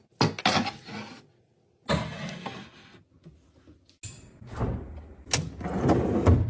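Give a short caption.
Dry food poured into glass storage jars: a steady hissing stream into a jar.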